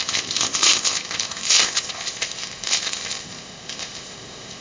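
Foil wrapper of a Topps Chrome baseball card pack crinkling and tearing as it is opened by hand, a run of sharp crackles that stops after about three and a half seconds.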